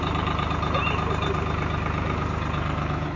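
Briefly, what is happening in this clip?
Tractor engine idling steadily with a regular low pulse.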